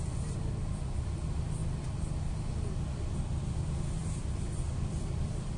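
Bus engine idling, a steady low hum heard from inside the stationary bus's cabin.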